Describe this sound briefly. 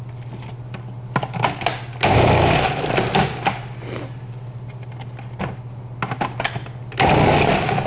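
Food processor motor running with its grating disc.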